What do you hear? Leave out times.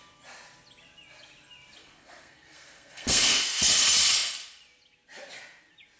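A loaded barbell with weight plates dropped onto the gym floor.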